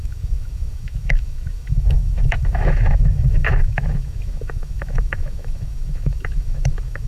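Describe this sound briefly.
Underwater ambience picked up by a submerged camera.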